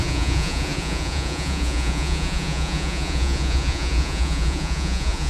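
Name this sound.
engine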